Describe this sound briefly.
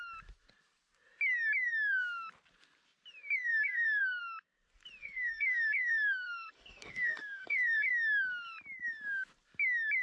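Dog's beeper collar sounding its point-mode signal: short falling whistle-like tones repeated in clusters of two or three, over and over, the sign that the dog is holding a point.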